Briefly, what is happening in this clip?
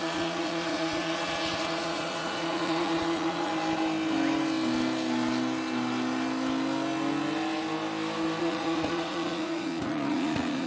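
BMW drift car doing a long burnout: the engine is held at high revs with the rear tyres spinning and squealing.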